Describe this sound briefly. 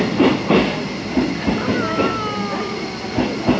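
Electric commuter train running out past the platform, its wheels clattering over the rail joints in a run of sharp clicks over a steady rumble.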